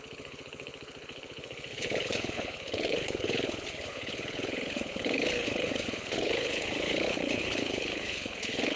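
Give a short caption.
Trials motorcycle engine heard from on board, opened up in repeated short bursts of throttle with lower running between, as the bike is picked through rough ground.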